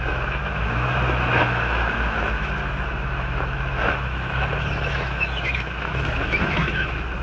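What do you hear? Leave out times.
A Toyota Hilux 4WD pickup's engine runs with a steady low drone while the truck is driven off-road.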